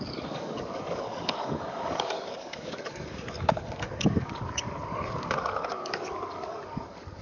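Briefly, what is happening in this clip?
Skateboard wheels rolling over a concrete skatepark bowl, swelling and fading as the rider carves. Scattered sharp clicks and clacks come from the board.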